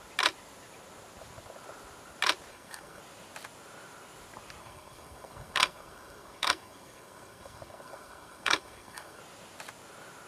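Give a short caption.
Six short, sharp clicks at irregular intervals over a faint, steady background hiss.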